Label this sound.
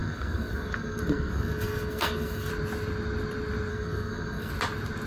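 plastic tray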